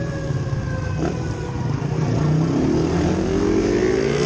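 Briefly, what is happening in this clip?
Small motorcycle engine revving up and dropping back over and over as it accelerates and slows through tight turns, heard from on the bike itself.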